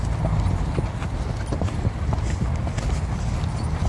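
Horses walking on dry grass and dirt, their hoofbeats faint, soft and uneven.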